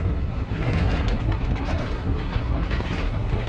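Wind buffeting a helmet-mounted action camera at speed, with the mountain bike's tyres and frame clattering over a rough, rocky downhill track in a dense run of small knocks.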